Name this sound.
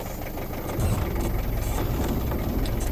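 car engine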